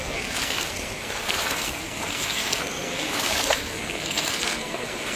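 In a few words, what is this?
footsteps in water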